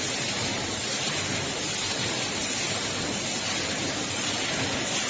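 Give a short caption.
Two-head weighing and bagging machine running, with granular product rattling through it and pouring into bags as a steady, even rushing hiss.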